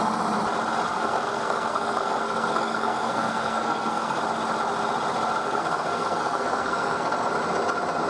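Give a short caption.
1938 Bridgeport M-head milling machine running steadily.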